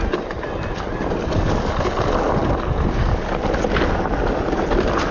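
Mountain bike descending a trail: wind rushing over the camera microphone with a steady rumble, tyres running over the ground, and frequent clicks and knocks of the bike rattling.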